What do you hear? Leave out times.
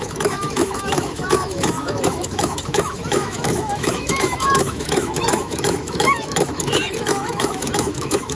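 Busy background chatter of many voices, children and adults talking at once, over a steady low hum.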